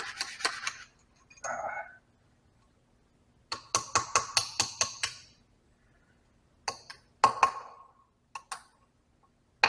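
Socket ratchet clicking in short runs, about five clicks a second, as the torqued bolts on a tractor clutch assembly are backed off, with metal clinks of tools and parts and one louder clank near the end.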